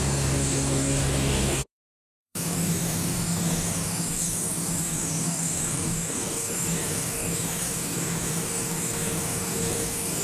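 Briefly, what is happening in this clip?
Plastic film washing and crushing line running: a steady machinery din of several motor hums under a high hiss.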